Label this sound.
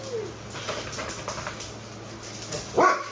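dog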